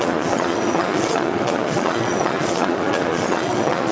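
A 600 horsepower Snow gas engine running, its flywheels turning, with a steady, rhythmic mechanical clatter from its moving parts.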